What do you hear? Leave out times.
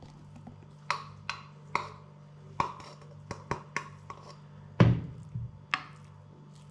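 A spoon clinking and scraping against a plate of food in irregular sharp taps, some ringing briefly.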